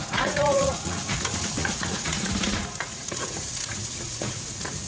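Onions and garlic sizzling in hot olive oil in a metal pot, stirred with a wooden spatula that knocks and scrapes against the pot again and again.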